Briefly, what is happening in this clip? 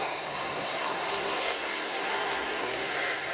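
Water-cooled stone miter saw blade running and cutting along clamped stone parts, loud and steady.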